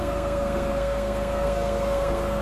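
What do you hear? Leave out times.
Tractor engine running steadily as the driverless tractor pulls a potato planter.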